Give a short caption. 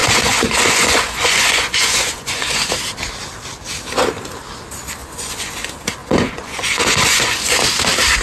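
Fingers squeezing and raking dyed baking soda powder over a bed of broken dry shards, giving repeated crunchy, crumbling bursts with occasional sharp clicks.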